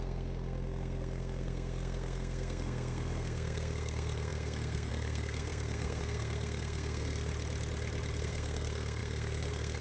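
Cessna 177RG Cardinal's Lycoming IO-360 four-cylinder engine and propeller running steadily at low taxi power. The engine's tone shifts about three seconds in.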